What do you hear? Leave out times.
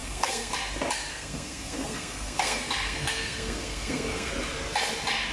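Automatic cable tie machine working.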